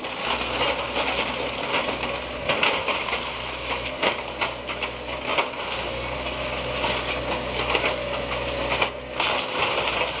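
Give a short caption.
Link-Belt hydraulic excavator running steadily while its bucket tears into a house, with repeated cracking and crunching of splintering wood and breaking debris.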